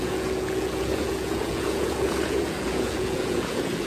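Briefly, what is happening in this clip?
A small boat's motor running steadily as the boat moves across the lake, a steady hum over water and wind noise.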